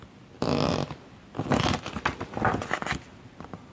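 A thin paper booklet's pages being handled and turned: a short rustle about half a second in, then a few faint rustles and small taps.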